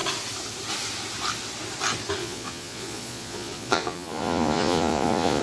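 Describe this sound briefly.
A long metal ladle scraping and clinking against a large wok as chopped tomatoes and onion are stirred and fried, with a sizzle underneath.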